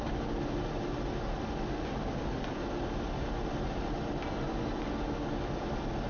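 Steady road and engine noise inside a moving car's cabin: tyres running on asphalt, with the engine's hum underneath.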